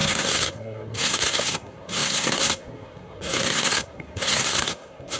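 Stick-welding arc crackling in about six short bursts, each around half a second long, with brief quieter gaps as the electrode is lifted off the puddle and the arc re-struck.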